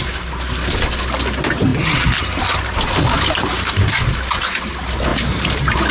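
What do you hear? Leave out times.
Water lapping and sloshing against a boat's hull at sea, over a low steady rumble, with many small scattered clicks and knocks.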